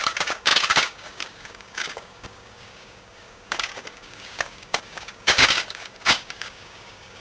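Plastic toner supply pot of a Xerox A-Color 935 colour copier being twisted and pulled in its housing: a run of irregular scraping, rattling and clicking noises, loudest about five and a half seconds in, over a faint steady machine hum.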